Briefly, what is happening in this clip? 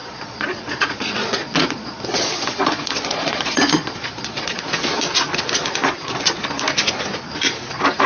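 Scattered light metal clicks and clinks as the steel parts of a quick-change tool post are handled and unscrewed during disassembly.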